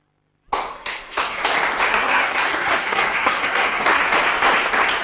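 Small seated audience applauding, starting abruptly just under a second in after near silence and continuing as steady clapping.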